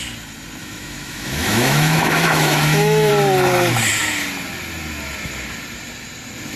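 A vehicle engine revs up about a second in, holds its pitch for about two seconds, then drops away around three and a half seconds in, as a vehicle strains up the steep, slippery climb.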